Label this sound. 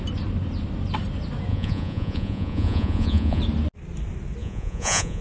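spray can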